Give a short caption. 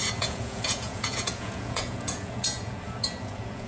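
A utensil clinking and scraping against a hot pan while stirring mushrooms frying in butter and oil, over a steady sizzle.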